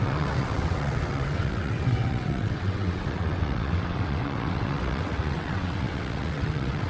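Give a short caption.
City street traffic: motor vehicles running steadily with a low engine hum, under a faint murmur of passers-by's voices.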